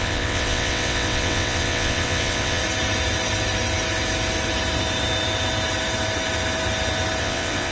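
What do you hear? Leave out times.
Takamaz X-15 CNC lathe running, its spindle and chuck spinning a workpiece while a turning tool cuts it.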